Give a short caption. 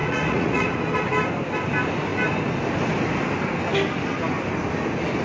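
Road traffic on a busy multi-lane street.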